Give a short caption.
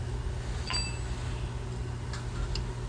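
Scattered light metallic clicks and taps of a screwdriver and hand tools against the steel housing of a 12-volt Ford tractor starter.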